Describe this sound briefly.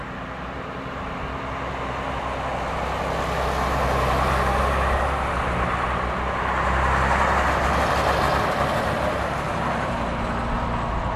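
Diesel engines of vintage double-decker buses running past.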